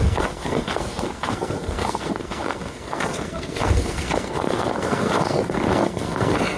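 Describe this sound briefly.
Footsteps crunching and squeaking in deep, fresh snow, one step after another at a steady walking pace.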